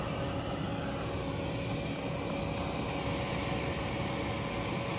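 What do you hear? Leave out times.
Steady, unbroken engine and machine noise.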